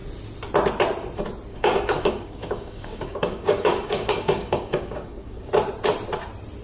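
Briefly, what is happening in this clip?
Handling of a plastic-wrapped TV stand base: the film crackles and crinkles in clusters of sharp clicks while the stand is screwed onto the back of the TV.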